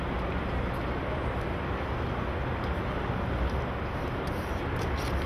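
Steady rushing background noise with a low rumble.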